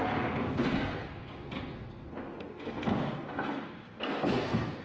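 Electric ride-on pallet truck rattling and clunking as it drives and turns on a concrete floor, in loud uneven surges, with a sudden louder burst about four seconds in.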